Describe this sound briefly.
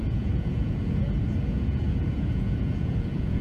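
Cabin noise inside a Boeing 737-700 in descent: the CFM56-7 engines and rushing airflow give a loud, steady low rumble, with a few faint steady whining tones above it.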